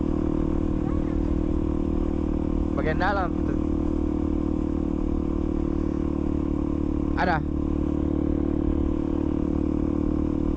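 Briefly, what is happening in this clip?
Yamaha WR155R's single-cylinder engine running steadily at cruising speed.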